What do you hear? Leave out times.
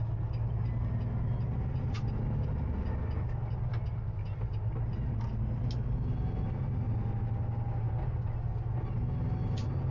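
Semi truck's diesel engine heard from inside the cab.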